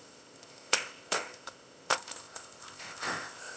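Slime with lotion being kneaded and stretched by hand: three sharp clicks and pops between about a half and one and a half seconds in, then a softer squelch near the end.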